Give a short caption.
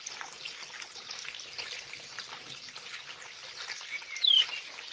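Garden water feature trickling steadily, with six short, loud chirps from a house sparrow, each a quick falling note.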